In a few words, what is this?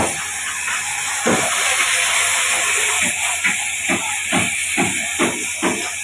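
knocking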